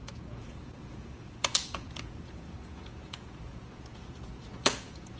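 Plastic push-pin clip fasteners being pressed into a plastic trim cover: a quick double click about one and a half seconds in and one sharp click about four and a half seconds in, with light plastic handling ticks between.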